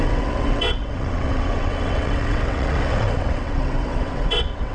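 Two short horn beeps, about four seconds apart, over the steady running of a BMW R1200GS motorcycle's boxer-twin engine at low road speed. The engine note dips slightly about three seconds in.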